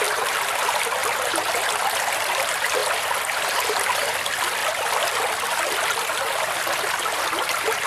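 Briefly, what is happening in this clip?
Mountain stream running over rocks: a steady, unbroken rush of water.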